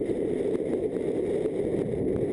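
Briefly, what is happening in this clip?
A car driving along a narrow road, heard from a camera mounted on its bonnet.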